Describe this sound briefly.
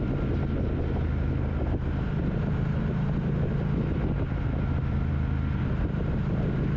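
Motorcycle engine running steadily at cruising speed, its low hum drifting slightly in pitch, with wind rushing over the handlebar-mounted camera's microphone.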